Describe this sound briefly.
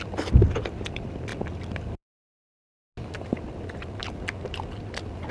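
Close-miked eating sounds of soft mousse cake taken from a spoon: scattered sharp wet mouth clicks and smacks while chewing.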